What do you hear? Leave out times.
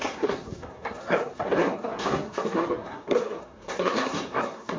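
A German Shorthaired Pointer puppy playing with a hard plastic disc on a tile floor: the disc clatters and scrapes as it is pushed and dropped, mixed with the dog's claws clicking and scrabbling on the tile, in a run of irregular knocks.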